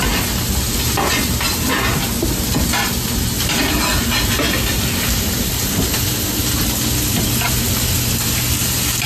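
Diced potatoes, radishes and onions sizzling as they fry in bacon grease in a skillet, while a wooden spoon stirs them, scraping and knocking against the pan at irregular moments.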